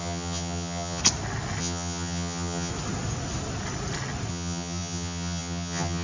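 Steady outdoor background noise: a low rumble under a thin, high, steady whine, with a few sharp clicks, the loudest just over half a second in.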